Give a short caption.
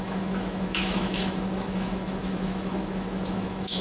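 Close-miked mouth sounds of eating by hand: wet lip smacks and clicks while chewing semolina swallow dipped in ogbono soup. The smacks come irregularly.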